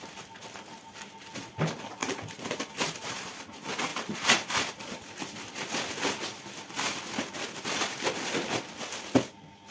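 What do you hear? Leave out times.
Plastic shipping wrap being cut with a utility knife and torn open by hand, a long run of crinkling and rustling with many sharp crackles.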